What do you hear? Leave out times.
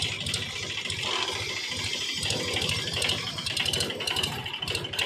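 Diesel engine running steadily, its fast low firing pulses with a rattle, under a steady high whine.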